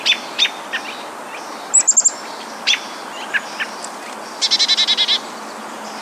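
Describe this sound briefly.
Small birds calling: many short, high chips and a few brief trills scattered throughout, over a steady background hiss.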